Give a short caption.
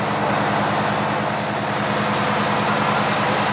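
Fire truck's engine running steadily to power its raised aerial ladder, a constant low drone, with a few faint clicks.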